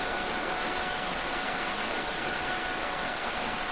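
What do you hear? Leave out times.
Recorded waterfall: a steady, even rush of falling water. Two steady pure tones, one higher and one lower, are held unchanged over it as a 'DNA repair' healing frequency.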